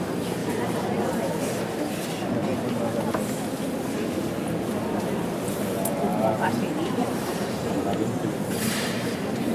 Catedral de Barcelona, Barcelona, Spain - Walking inside Barcelona's gothic cathedral
Walking around in a crowd of visitors to the cathedral. The most interesting sounds are the footsteps.
Zoom H4n
7 December 2014